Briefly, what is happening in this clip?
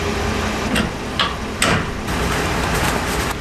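Pickup truck engine running steadily at idle.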